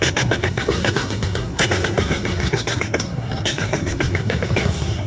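Spider monkeys making a soft, rapid clicking chatter close to the microphone, several clicks a second, growing sparser and quieter toward the end.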